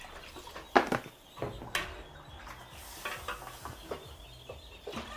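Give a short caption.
Chickens clucking and calling.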